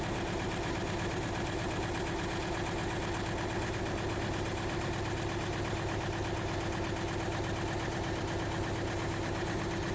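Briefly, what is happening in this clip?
Boat engine running steadily under way, a continuous drone.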